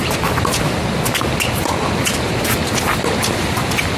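Tennis rally on a hard court: a handful of sharp pops as the ball is struck by racquets and bounces on the court, the loudest about two seconds in.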